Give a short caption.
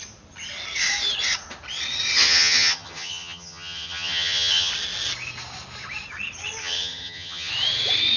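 A tame bird of prey calling again and again at feeding time.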